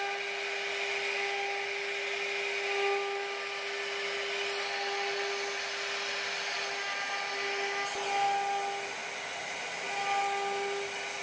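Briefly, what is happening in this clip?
CNC router's HSD spindle running with a steady whine while its bit carves grooves into a wooden panel.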